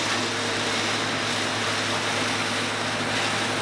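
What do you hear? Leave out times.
Allis-Chalmers 190XT tractor engine running steadily under load while its Gehl 750 forage harvester chops corn silage and blows it into the wagon: a continuous engine drone under a broad rushing noise. The sound holds steady as the outfit passes.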